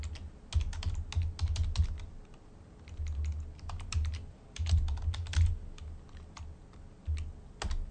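Typing on a computer keyboard in irregular bursts of key clicks with short pauses between them, each burst carrying low thuds from the keystrokes.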